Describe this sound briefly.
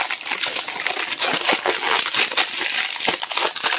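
Thin grey plastic poly mailer bag crinkling and crackling steadily as hands pull and work it open.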